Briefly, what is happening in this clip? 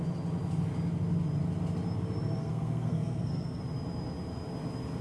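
MAN NG313 articulated bus's horizontal six-cylinder D2866 LUH turbodiesel idling at a standstill, with the thin whine of its hydraulic cooling fan drifting in pitch.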